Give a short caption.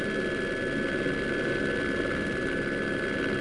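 A heavy engine running steadily under load, with a steady high whine over its drone.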